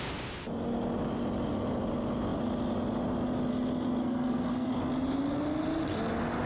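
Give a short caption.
Heavy wind roar on the microphone at high speed, cut abruptly to a car engine pulling hard under full acceleration: its note rises, drops back at an upshift and climbs again slowly. The wind roar cuts back in.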